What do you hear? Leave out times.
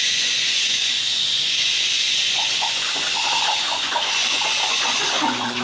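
A choir making a long, loud breathy hiss together that slowly fades.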